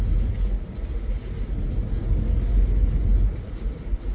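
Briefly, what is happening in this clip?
Harbour ferry under way, heard from its open deck: a continuous low rumble of the engines, rising and falling unevenly with wind on the microphone.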